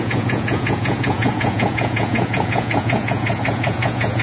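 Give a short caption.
Motorized vibrating sieve for quartz sand running steadily: an engine drone under a fast, even rattle of the shaking steel screen decks, with a hiss of sand pouring off the trays.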